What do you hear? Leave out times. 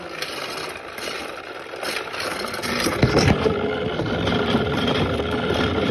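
Beyblade Burst Surge spinning top whirring and scraping on a hard table surface, over a steady machine hum with a constant tone.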